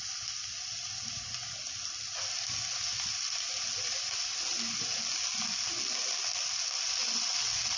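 Oil sizzling steadily in a frying pan of sautéed onion, growing louder from about two seconds in as chopped white radish leaves are tipped in.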